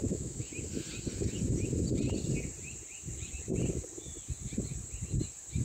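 Wind buffeting the microphone in uneven gusts, over many short bird chirps and a steady high insect drone. The wind gusts are the loudest part.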